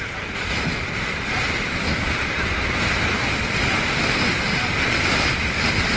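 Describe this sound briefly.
Inflatable boat under way through choppy surf in strong wind.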